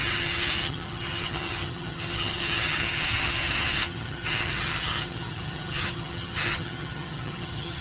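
Aerosol can of temporary blue hair-colour spray hissing in about six bursts that start and stop sharply. The longest lasts about two seconds, and the last two, near the end, are brief puffs.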